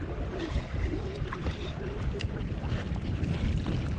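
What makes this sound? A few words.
fish splashing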